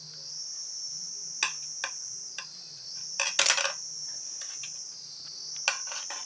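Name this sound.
insects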